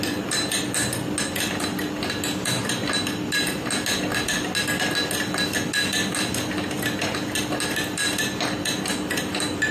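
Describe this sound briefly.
A spoon stirring chocolate syrup into milk in a drinking glass, clinking against the glass.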